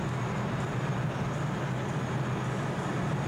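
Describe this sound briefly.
Steady engine and road noise heard from inside a moving car's cabin: a low hum under an even rush, with no clear change in revs.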